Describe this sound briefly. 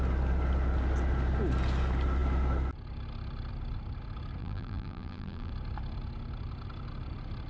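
A boat engine idling, a steady low hum with no change in speed.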